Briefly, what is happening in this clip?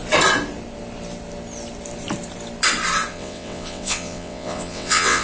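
Eating rice by hand from a ceramic plate.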